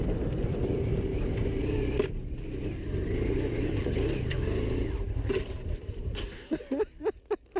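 Honda Africa Twin's engine pulling hard in first gear up a steep, rocky climb, with wind noise on the helmet camera. The engine drops away about six seconds in, after the top of the climb.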